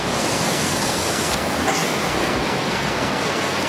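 Ocean surf rushing steadily: an even wash of noise with no distinct strokes.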